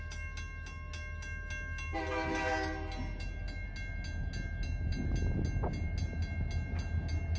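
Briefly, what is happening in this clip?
A WCH mechanical crossing bell ringing with rapid, even strikes throughout, while two BNSF diesel locomotives running light approach.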